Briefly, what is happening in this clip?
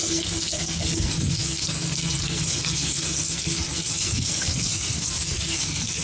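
Whole pomfret frying in oil on a flat iron tawa, sizzling and crackling steadily, over a low steady hum.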